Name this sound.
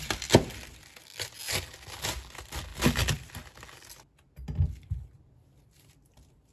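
food preparation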